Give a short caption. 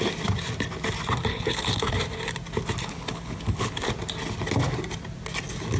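Cardstock gift box being handled and set down on a work surface: scattered light taps, scrapes and paper rustles.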